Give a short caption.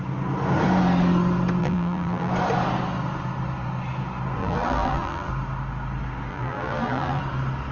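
Car engine and road noise heard inside the cabin.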